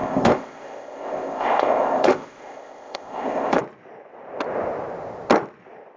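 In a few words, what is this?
rifle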